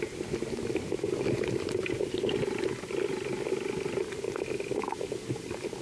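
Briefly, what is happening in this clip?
Stream water flowing past a submerged camera, heard muffled underwater as a steady low rushing rumble with scattered small clicks and ticks.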